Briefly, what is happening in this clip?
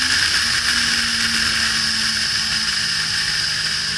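Suzuki GSX-R1000 K5's inline-four engine heard from an onboard camera over heavy wind rush.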